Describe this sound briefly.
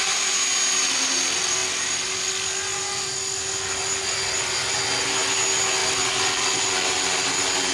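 Align T-REX 450SE v2 electric RC helicopter flying in a low hover: steady brushless-motor whine and rotor buzz.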